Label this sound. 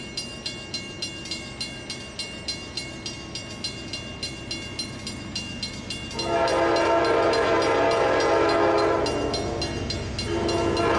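train horn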